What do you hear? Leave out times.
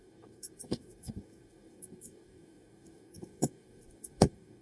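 Scattered light clicks and small knocks of wires and a test probe being handled at a circuit board, about ten in all.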